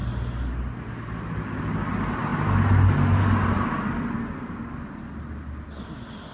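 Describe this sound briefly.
A sleeping pug snoring in slow, rumbling breaths.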